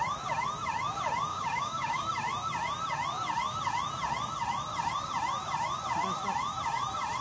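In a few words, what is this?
siren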